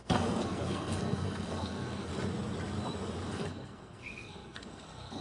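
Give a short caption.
Clear plastic wrapping film crackling as it is threaded by hand through a flow wrap packaging machine.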